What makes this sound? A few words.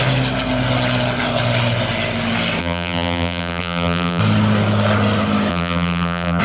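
aircraft engine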